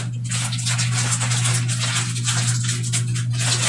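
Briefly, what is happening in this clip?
Scratchy rustling from sterile-gloved hands handling a rubber urinary catheter, over a steady low hum.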